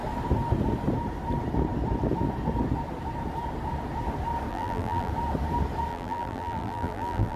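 Motorcade vehicles driving along a town road, with a heavy rumble of engine, tyre and wind noise and an escort siren holding a steady high tone with a fast warble.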